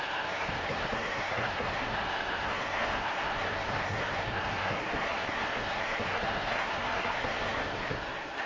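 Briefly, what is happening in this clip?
A steady hiss throughout, with a few light knocks.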